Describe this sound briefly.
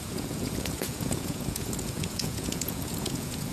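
Wood campfire crackling.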